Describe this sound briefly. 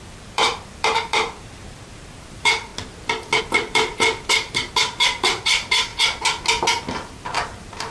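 Kitchen knife working pike fillet off the bones on a wooden cutting board.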